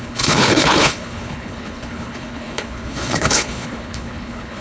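Cardboard shipping box being opened and handled: a loud papery scrape lasting under a second, a sharp click about three seconds in, then a shorter rustle.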